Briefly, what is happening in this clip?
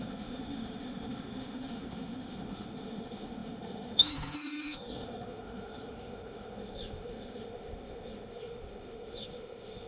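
Model steam launch's steam engine running steadily with a fine regular tick.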